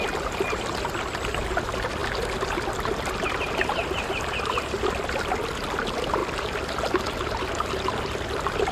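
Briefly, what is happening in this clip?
Stream running steadily over rocks in a small cascade: a continuous rushing and trickling of water.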